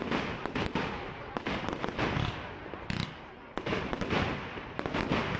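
Aerial fireworks shells bursting: about half a dozen loud bangs in under six seconds, each fading out, with smaller pops and crackles between them.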